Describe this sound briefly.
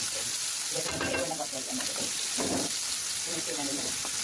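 Masala-coated sardines sizzling steadily in hot coconut oil in a pan, nearly cooked on both sides.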